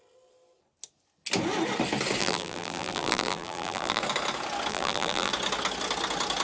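Boat's inboard marine diesel engine starting: a faint brief sound and a click, then the engine catches about one and a half seconds in and runs on steadily.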